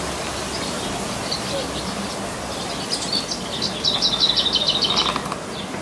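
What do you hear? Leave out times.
Outdoor garden background with faint, scattered bird chirps.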